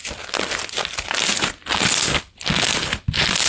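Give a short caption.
Hands squeezing, pressing and stretching a thick slime with clay charms and small beads mixed in, giving sticky crackles, pops and crunchy clicks.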